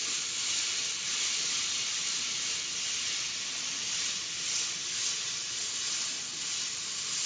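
Dual-action airbrush hissing steadily as it sprays paint, the air held on continuously, with slight swells in the hiss.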